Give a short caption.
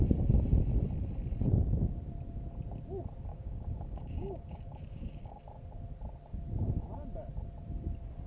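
Wind buffeting the camera microphone in gusts, a loud low rumble that swells and fades, with indistinct voices underneath.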